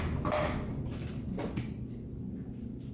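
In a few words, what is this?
bottle cap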